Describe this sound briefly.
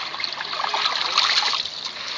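Water sloshing, trickling and splashing irregularly as people wade through shallow water and push through floating water hyacinth to work a bamboo-framed mesh fishing net.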